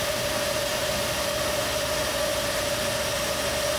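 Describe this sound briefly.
TIG welding arc on thin stainless steel, a steady hiss with a constant hum underneath, as a T-joint is welded with filler rod.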